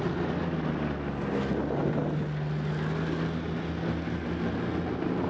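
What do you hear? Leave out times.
Snowmobile engines running as the sleds set off along a snow trail.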